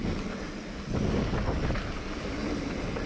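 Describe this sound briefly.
Mountain bike riding down a trail: wind buffeting the microphone and tyres running over dirt, with frequent sharp knocks and rattles from the bike over bumps.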